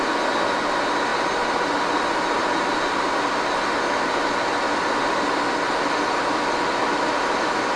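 Baby Axelson engine lathe running steadily, turning a small O1 drill-rod part with a carbide cutter; the spindle gearing gives a steady whine over a constant mechanical hum.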